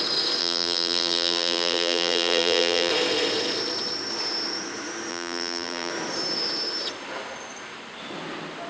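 Small benchtop metal lathe cutting a spinning metal bar: a steady high-pitched squeal from the cut rides over the machine's running noise, then cuts off suddenly about six and a half seconds in, leaving only the machine running.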